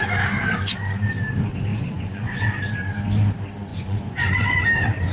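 An animal calling: several drawn-out high calls, the longest and loudest near the end, over a steady low hum.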